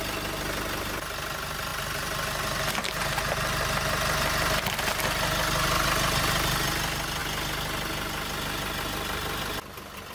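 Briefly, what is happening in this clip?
Pickup truck engine idling and running slowly close by, a steady low hum whose tone and loudness shift abruptly several times where clips are cut together.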